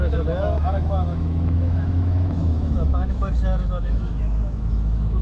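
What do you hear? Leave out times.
Engine and road noise inside a moving bus, a steady low drone.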